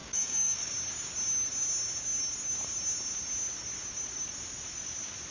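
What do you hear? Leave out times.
Insects droning in an orchard.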